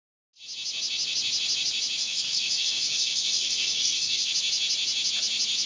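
A chorus of insects chirping, fading in under half a second in and then running steady as a high, fast-pulsing drone.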